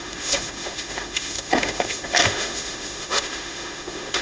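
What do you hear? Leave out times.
Scattered small clicks and taps of a screwdriver and gloved hands working loose a steel screw that holds a clock movement in its wooden case.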